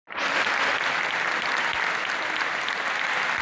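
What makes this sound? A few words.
audience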